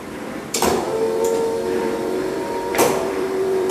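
Elevator machinery: a click, then a steady electric motor hum with a few pitched tones lasting about three seconds, with another click partway through.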